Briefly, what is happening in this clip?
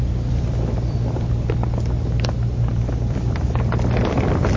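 A steady low engine hum.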